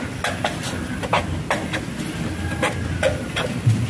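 Marker pen on paper as letters and bond lines are drawn: about ten faint, irregular ticks of the tip tapping and stroking the page.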